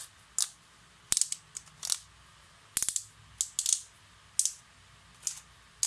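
Sharp mechanical clicks, about a dozen at irregular intervals with a few in quick pairs, from a ZGO 16 V cordless drill being handled and its front parts turned by hand.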